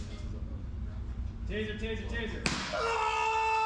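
A TASER fires with one sharp pop about two-thirds of the way in. Right after it comes a man's long, steady yell as he takes the electric shock.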